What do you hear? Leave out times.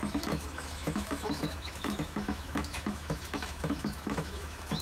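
Small knife peeling the skin of a raw eggplant.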